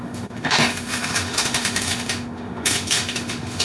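Thin transfer foil crackling and crinkling in irregular bursts as it is rubbed down hard onto adhesive on card and peeled away, the sharpest crackle about a second in.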